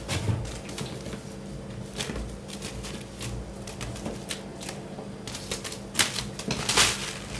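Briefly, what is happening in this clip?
Burmese kittens playing on a ceramic tile floor: irregular clicking and scrabbling of claws and paws on the tiles.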